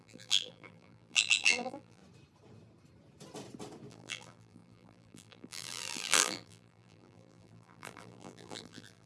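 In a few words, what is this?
impact driver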